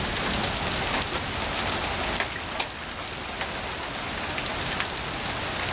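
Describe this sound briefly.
Hailstorm: small hailstones and rain pelting a lawn and a concrete sidewalk, a dense steady hiss full of small sharp ticks.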